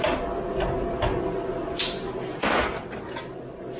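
A few short knocks and clatters of tools and chainsaw parts being handled on a workbench, the loudest a little past halfway through, over a steady hum.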